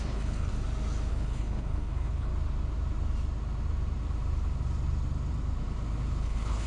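Mercedes-Benz Actros truck's diesel engine running, a steady low rumble with even road-and-cab noise over it.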